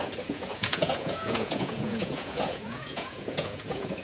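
Wooden chess pieces being set down on the board and chess clock buttons being pressed during fast blitz play, a string of sharp clicks and taps.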